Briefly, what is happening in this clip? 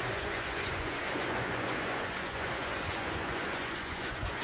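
Steady rainfall.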